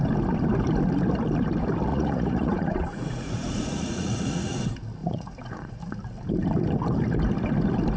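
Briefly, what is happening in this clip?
Scuba diver breathing through a regulator underwater. Each inhale is a hiss from the regulator, and each exhale is a louder rush of bubbles from the exhaust. The two take turns in a slow, regular rhythm, about four full breaths.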